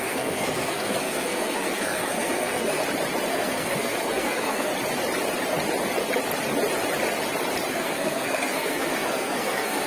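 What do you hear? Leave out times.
A shallow rocky stream flowing steadily over stones in small riffles, an even, unbroken rush of water.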